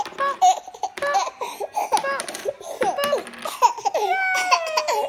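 Baby laughing hard in a run of short, rapid bursts of giggles, ending in a long high squeal that falls slowly in pitch.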